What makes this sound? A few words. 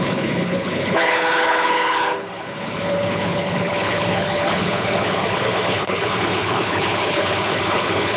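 freight train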